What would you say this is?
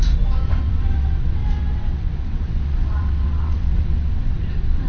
Soundscapes > Other
250710 09h51-10h50 Albi - TLS
Subject : Traveling from Albi to Toulouse, ambience inside the train. Sitting backwards to the ride, rows of seats to my left side. Waggon entrance infront of me (every time except arrival, right door opened) toilets behind me. Starting at 09h51 finishing and arriving at 10h50, train's announced arrival time 10h53. Train 870005 Date YMD : 2025 July 10. Location : In train Occitanie France. Soundman OKM 1 Weather : Processing : Trimmed in Audacity.
TLS, FR-AV2, travel, Juillet, OKM1, Tascam, France, summer, SNCF, field-recording, Albi, 2025, Train, July, vehicle-ambience, Toulouse, Soundman, Binaural